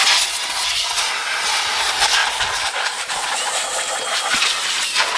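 Compressed-air paint spray gun hissing steadily as it sprays enamel.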